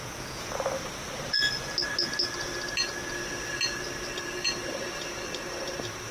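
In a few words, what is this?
chime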